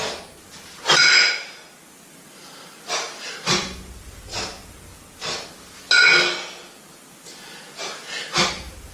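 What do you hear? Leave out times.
A man breathing hard through a set of kettlebell jerks.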